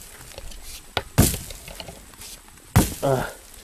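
Axe chopping wood: two sharp strikes of the blade into the wood, about a second and a half apart.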